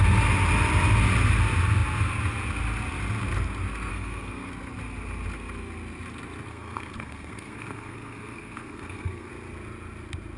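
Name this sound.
vehicle engine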